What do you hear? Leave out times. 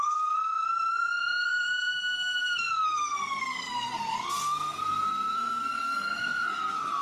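2017 Spartan Gladiator fire engine's diesel idling with a low rumble.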